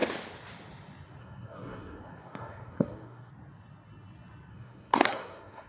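Cricket bat striking the ball in two back-foot punch shots: two sharp cracks about five seconds apart, each trailing off briefly, with a fainter single knock between them.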